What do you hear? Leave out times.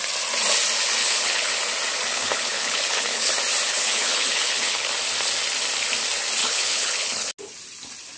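Whole small carp sizzling steadily as they deep-fry in hot oil in a wok.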